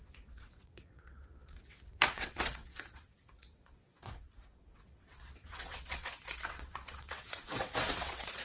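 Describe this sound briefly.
Plastic shrink wrap being torn and crinkled off a Blu-ray case.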